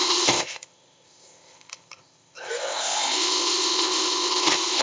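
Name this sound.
drill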